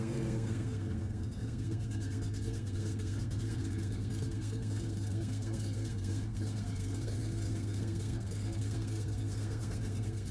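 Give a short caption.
Small-block 350 V8 with headers and true dual exhaust, running steadily out of the dual tailpipes. It sounds plenty healthy.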